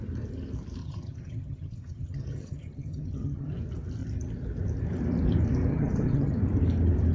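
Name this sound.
water pouring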